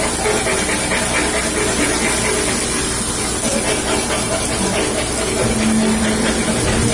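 Golgappa puris deep-frying in hot oil in a steel kadai: a steady sizzle with light crackling as the puris puff up and are stirred with a ladle.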